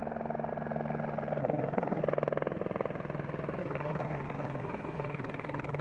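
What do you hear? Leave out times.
Aérospatiale AS 350 Écureuil helicopter approaching in flight.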